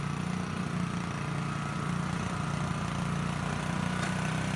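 Small walk-behind snowblower's engine running steadily under load as it clears snow, with a faint steady whine over the engine drone. A short click sounds once about four seconds in.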